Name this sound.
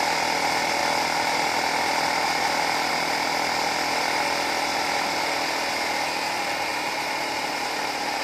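motorcycle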